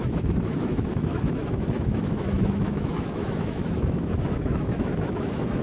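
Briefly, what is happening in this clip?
Steady loud rush of wind buffeting the microphone mixed with the spray and churned water of a Yamaha WaveRunner's jet wake while the personal watercraft runs at speed.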